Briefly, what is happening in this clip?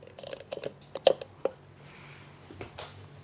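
A spatula scraping sticky minced chicken mixture off the sides of a plastic food processor bowl.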